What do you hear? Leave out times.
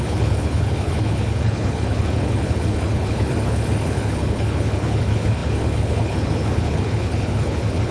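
Cummins ISL9 inline-six diesel of a 2011 NABI 40-SFW transit bus running at a steady note, heard from inside the passenger cabin as a constant low drone with a faint steady high whine. A few brief high squeaks come now and then.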